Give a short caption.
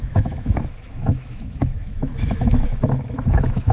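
Kayak being paddled.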